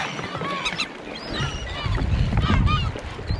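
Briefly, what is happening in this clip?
Seagulls calling.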